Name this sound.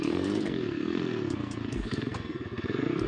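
dirt bike engine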